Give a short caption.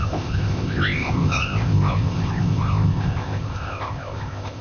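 Young Shih Tzu puppy whimpering in many short, high squeaks over a steady low hum.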